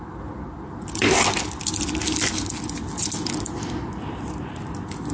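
Clear plastic protective film on a metal wristwatch crinkling and crackling as the wrapped watch is turned over in the hand. It starts about a second in with the loudest crackle, then comes in irregular crackles and sharp clicks until near the end.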